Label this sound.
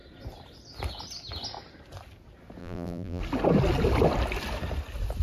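canoe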